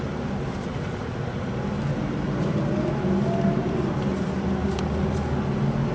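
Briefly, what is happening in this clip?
Isuzu Erga city bus heard from inside, its four-cylinder turbo-diesel and torque-converter automatic pulling the bus up to speed.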